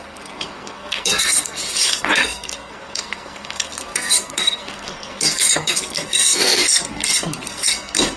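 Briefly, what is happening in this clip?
Metal forks clinking and scraping against ceramic plates in many short, irregular clicks, with noodles being slurped and chewed between them.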